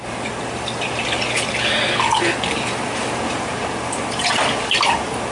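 Orange cream juice drink being poured from a plastic bottle into glasses, a quiet steady pour with a couple of brief taps near the end.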